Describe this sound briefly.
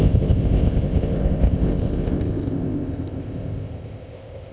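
Wind and road noise rushing over the microphone of a camera riding on a moving vehicle.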